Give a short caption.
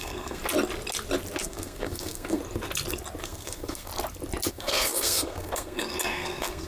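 Eating by hand: wet squelching of fingers mixing rice with fish curry, with chewing and lip smacks, heard as a run of irregular short clicks and squishes.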